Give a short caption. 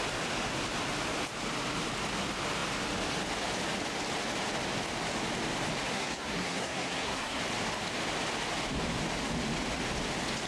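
Heavy rain pouring down steadily in a thunderstorm.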